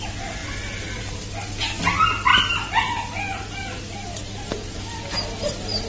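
German Shepherd puppies whimpering and yipping: a quick run of short, high calls that fall in pitch, starting about one and a half seconds in and lasting about a second, then a few fainter ones. A steady low hum runs underneath.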